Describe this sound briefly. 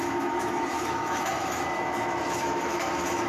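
A liquid filling and packaging line running: an 80-litre hopper's agitator, piston pumps and a vertical form-fill-seal bagger. They make a steady machine hum with a few held tones and frequent mechanical clicks and clacks.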